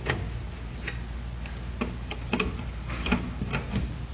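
Flathead screwdriver working the terminal screws of a thermostat's circuit board: faint scattered clicks and taps, with short high-pitched scraping squeaks, several in a row in the second half.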